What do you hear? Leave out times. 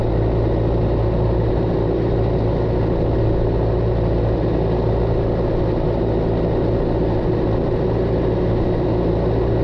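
Four-cylinder turbo-diesel engine of a John Deere tractor running steadily under load as it pulls a cultivator through the field, a constant drone at an even pitch with no change in revs.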